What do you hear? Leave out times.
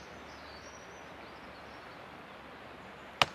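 Hultafors Classic Trekking 500 g hatchet chopping a wooden billet held upright on a stump, hewing it toward a rectangular blank.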